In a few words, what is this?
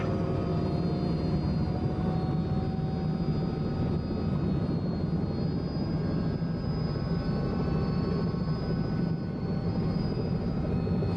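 helicopter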